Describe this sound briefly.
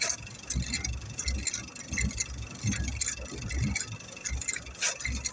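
Bitumen sprayed from a hand-held hose lance onto crushed stone, a dense, irregular crackling and pattering that keeps up throughout.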